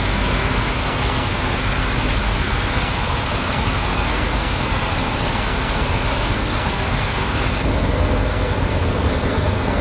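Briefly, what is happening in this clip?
Steady running noise of a mobile river-desludging plant's machinery: water spilling over the clarifier weirs, the belt filter press and the sludge-cake conveyor.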